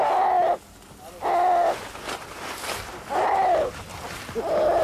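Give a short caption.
A roe deer crying out in distress as a Jindo dog seizes it.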